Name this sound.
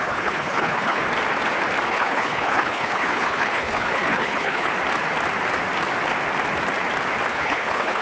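applause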